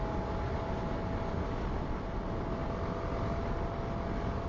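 Motorcycle riding along a multi-lane highway: steady engine and road noise with heavy wind noise, and a faint steady whine over it.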